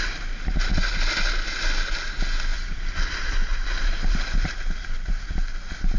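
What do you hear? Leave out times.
Snowboard sliding and carving over packed snow, a scraping hiss that swells and fades through the turns, under a steady rumble of wind buffeting the action camera's microphone, with occasional knocks.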